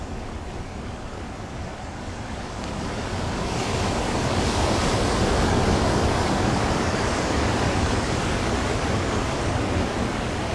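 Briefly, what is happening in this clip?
Sea surf breaking on the beach.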